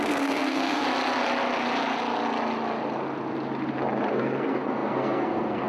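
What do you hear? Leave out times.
Stock car engine running hard as the car laps the oval, its pitch rising and falling over and over as it revs and lifts.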